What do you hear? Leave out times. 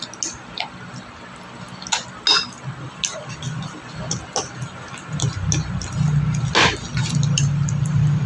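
Wet squishing of raw meat pieces being mixed by hand in thick white batter.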